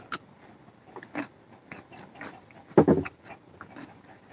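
A bite into a fresh raw cucumber, a crisp crunch at the start, followed by quieter chewing with faint crunches and a louder chew about three seconds in.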